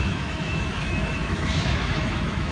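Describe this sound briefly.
Steady outdoor city background: a low rumble of traffic.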